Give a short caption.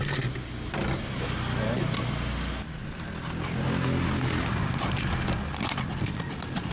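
Utility knife blade piercing and cutting a thin plastic soda bottle, with sharp clicks and crackles of the plastic.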